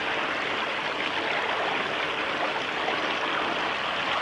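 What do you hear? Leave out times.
A small stream's water running steadily, an even rushing sound without breaks.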